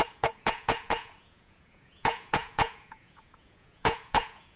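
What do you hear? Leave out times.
Hammer blows on a metal drift, driving a rear wheel bearing into the hub of a Honda CB Unicorn's wheel.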